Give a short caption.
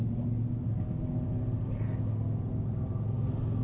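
Steady low drone of road traffic and riding noise.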